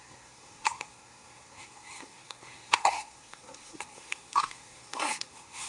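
Baby hiccuping: several short, sudden hiccups a second or two apart, some with a brief falling vocal squeak, the loudest about halfway through.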